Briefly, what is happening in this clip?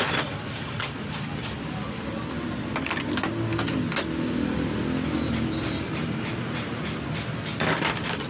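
Metal-on-metal clinks and clicks as a Royal Enfield coil-spring shock absorber is worked with a spanner and handled in a spring compressor. They come in irregular clusters, over a steady low hum of traffic.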